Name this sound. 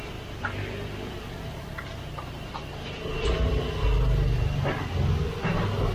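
cloth rubbing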